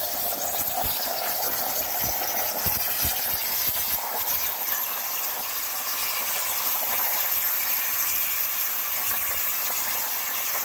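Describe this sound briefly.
Titanium Cut 45 plasma cutter torch on a CNC table cutting 3/8-inch hardened steel at full output: a steady loud hiss of the plasma arc and air.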